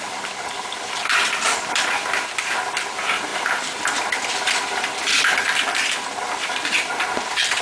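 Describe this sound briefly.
Kittens batting at a plastic circuit ball-track toy: the ball and the hollow plastic track clatter with irregular clicks and knocks.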